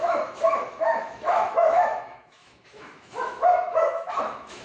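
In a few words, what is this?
dog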